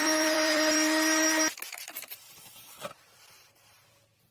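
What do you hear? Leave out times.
Electric random orbital sander running against an alloy motorcycle engine side cover in several separate bursts of steady motor whine.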